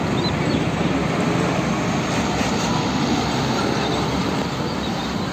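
Heavy tanker trucks driving by on a road: steady diesel engine and tyre noise.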